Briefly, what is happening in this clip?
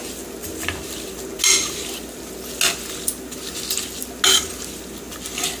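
Kitchen sounds around an open aluminium pressure cooker of vegetables, dal and water: a steady low hum with six short, sharp clicks.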